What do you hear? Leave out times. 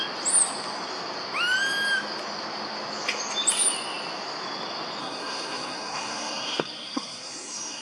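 Tropical forest ambience: a steady high-pitched insect drone.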